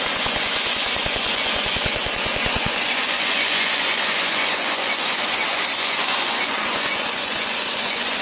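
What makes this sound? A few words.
tattoo removal laser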